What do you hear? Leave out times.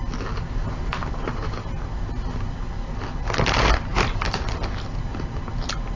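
A person crunching and chewing Lay's Limón potato chips in short, faint crackles.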